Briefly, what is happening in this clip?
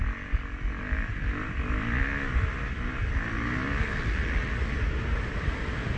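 Motocross dirt bike engine at race pace, revs rising and falling again and again as the rider works the throttle and gears, with heavy wind rumble on the onboard action camera's microphone.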